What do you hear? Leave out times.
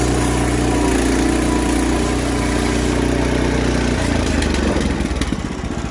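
Woodland Mills HM130MAX portable bandsaw mill running, its gas engine working steadily under load as the band blade cuts along a log.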